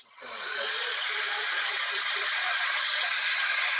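An electric heat gun switches on with a click and runs steadily, its fan giving an even whooshing hiss as it blows hot air over wet paint on a wooden cutout.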